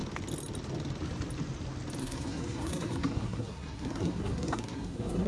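Wind buffeting the microphone over the steady hum of a boat's engine running, with a few faint clicks.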